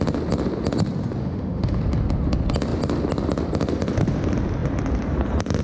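Fireworks going off: an irregular run of sharp bangs and crackles, several a second, over a continuous low background of overlapping bursts.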